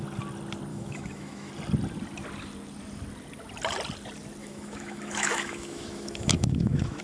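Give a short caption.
Shallow water lapping and splashing around wading feet on a gravel shore.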